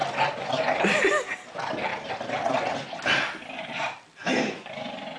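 Bulldog growling in play while tugging on a rope toy, in rough stretches with short breaks.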